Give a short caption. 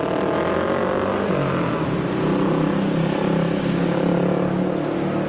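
Road traffic at a busy intersection: trucks and cars pulling away and passing close, their engines rising in pitch as they accelerate.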